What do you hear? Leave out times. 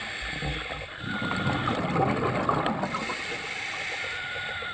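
A scuba diver breathing underwater through a regulator.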